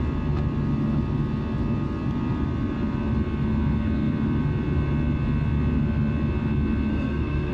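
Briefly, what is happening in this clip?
Jet airliner's turbofan engines heard from inside the cabin while climbing after takeoff: a steady low drone with a faint hum of several steady tones above it.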